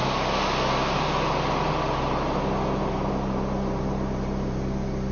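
Boat motor running steadily with a low hum, and water rushing past that dies down about halfway through, when a steady higher tone comes in.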